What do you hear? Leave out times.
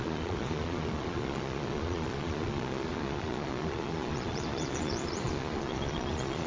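Steady rushing of a fast-flowing river over rocks.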